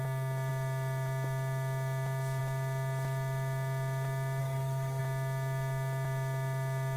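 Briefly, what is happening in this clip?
Steady low electrical hum with a set of fainter, higher steady overtones, unchanging and with no other sound on top.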